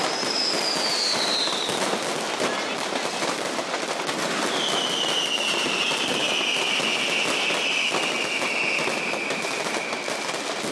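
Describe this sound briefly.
Fireworks crackling and popping nonstop over a burning falla monument.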